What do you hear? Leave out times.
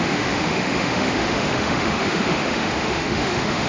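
Whitewater river rapids rushing over rocks: a steady, unbroken rush of water.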